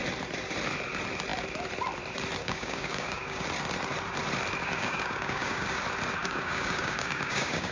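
Ground fountain firework spraying sparks: a steady hiss with faint scattered crackles.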